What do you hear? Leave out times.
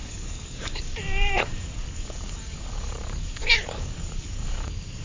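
Domestic cat meowing.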